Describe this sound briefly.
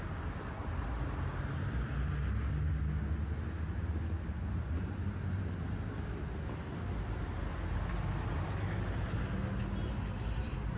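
Road traffic.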